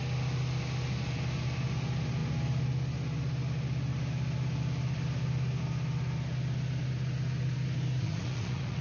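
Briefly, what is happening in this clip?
EMD diesel-electric locomotive heard from inside its cab running through a tunnel: a loud, steady low engine drone with the rumble of the train running beneath it.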